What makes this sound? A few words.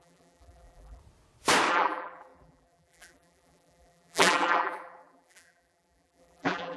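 gunshot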